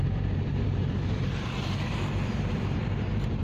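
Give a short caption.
Steady low rumble of engine and road noise inside a moving car.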